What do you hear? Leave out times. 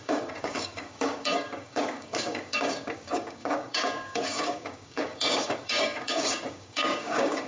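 A spoon scraping and clicking against a nonstick pot as diced apple is stirred in ghee, in quick repeated strokes.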